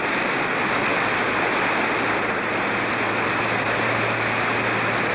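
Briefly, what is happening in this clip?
Steady rushing of a shallow river running over rocks.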